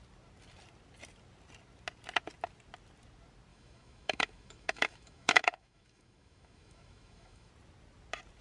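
Handling noise: three short clusters of sharp crackles and clicks, the loudest about halfway through, as of something being crushed or crumpled by hand.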